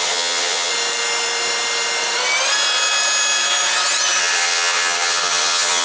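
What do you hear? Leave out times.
Large mobile crane running under load as it hoists a heavy structure, a steady mechanical whine from its engine and hydraulics.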